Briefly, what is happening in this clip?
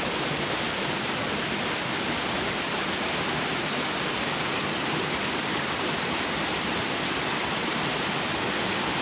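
A river rushing, a loud, steady wash of water.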